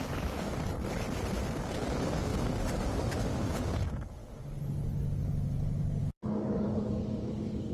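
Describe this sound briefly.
International log truck driving on a paved road, running empty: a steady mix of engine, tyre and wind noise.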